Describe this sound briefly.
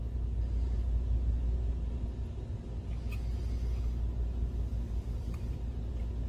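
Steady low rumble throughout, with a few faint clicks and taps from a plastic blower fan housing being handled and prised at.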